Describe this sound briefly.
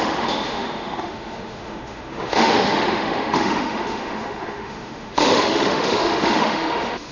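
Tennis ball struck by rackets in a rally in a large indoor tennis hall.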